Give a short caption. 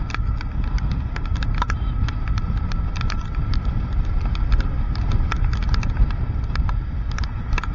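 Wind rumbling over the microphone of a moving motorcycle in the rain, with fast irregular ticks of raindrops hitting the camera and a faint steady whine underneath.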